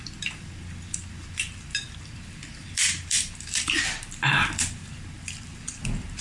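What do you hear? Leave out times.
Close-up eating sounds of king crab leg meat.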